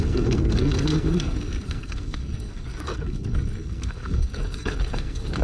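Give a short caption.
Scott Gambler downhill mountain bike clattering over roots and stones at speed: a steady metallic rattle with many sharp knocks from the wheels and frame.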